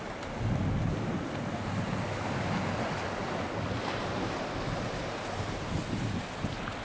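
Wind buffeting the microphone over the wash of small waves on a beach; the wind rumble grows louder about half a second in.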